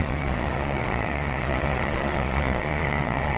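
Electric passenger train running through the station at speed without stopping: a steady, loud rush and rumble of the train and its wheels on the rails.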